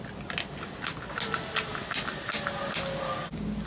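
A quick series of light, sharp clicks and taps, about eight of them, the loudest bunched in the middle. They come from a liquid foundation bottle being handled and its product loaded onto a makeup brush.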